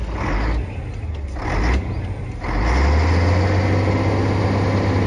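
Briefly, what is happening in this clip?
Scania P124 truck's diesel engine idling steadily.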